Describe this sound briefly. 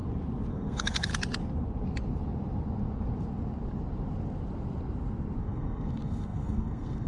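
A handheld camera being carried and set down: scraping and knocks of handling against the microphone and footsteps on a dirt path, over a steady low rumble.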